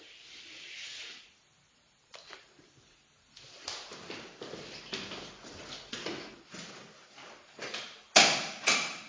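Chalk scratching on a blackboard, followed by a run of light irregular knocks and clatters, with two loud sharp knocks near the end.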